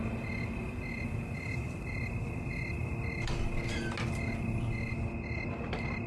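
Crickets chirping steadily at night, a regular chirp about twice a second, over a low room hum. About three and a half seconds in, a couple of sharp clicks from a door handle and latch as a bedroom door opens.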